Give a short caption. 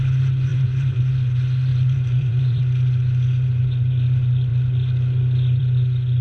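A Honda CRX race car's four-cylinder engine, heard from inside the cabin, pulls slowly up in pitch under light throttle.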